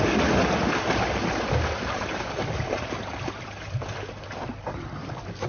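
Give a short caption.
Water and live trout pouring from a plastic tub into a hole in the ice.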